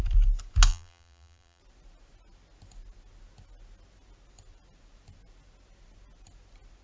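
Computer mouse clicking while nodes are placed and dragged: a low thump at the start and a sharp click about half a second in, then faint single clicks roughly once a second.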